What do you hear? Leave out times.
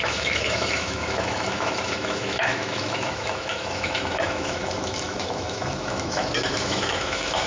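Chopped shallots going into hot coconut oil in a steel pressure cooker.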